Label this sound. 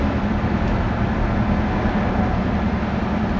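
car interior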